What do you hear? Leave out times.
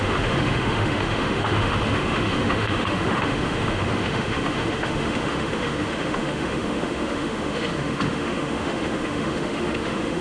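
Vehicle engine idling steadily.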